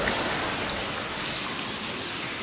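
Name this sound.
dripping water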